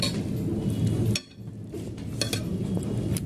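A metal fork clinking against a ceramic plate of rice a few times, in sharp separate clicks, over a steady low background hum.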